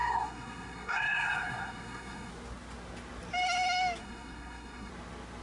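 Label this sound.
cat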